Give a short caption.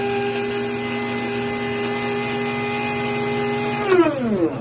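Electric blade coffee grinder running, chopping dried hot peppers into a finer powder.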